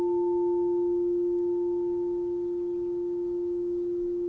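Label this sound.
singing bowl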